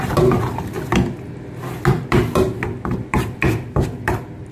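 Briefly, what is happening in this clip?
A spoon stirring a thick, wet seasoning paste in a plastic bowl.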